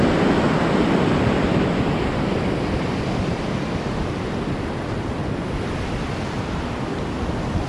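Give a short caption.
Ocean surf breaking and washing up a beach, swelling and easing in turn, with wind rumbling on the microphone.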